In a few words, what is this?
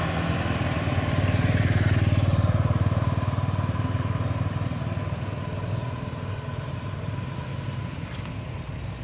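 vehicle engine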